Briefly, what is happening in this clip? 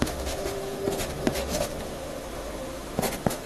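Soft-lead pencil writing on paper: scratchy strokes and small taps of the lead in quick, irregular runs.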